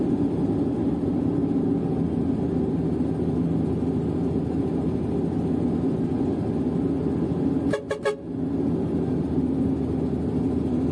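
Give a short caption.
Sany STC800S mobile crane's diesel engine heard from inside the cab while driving: a steady drone.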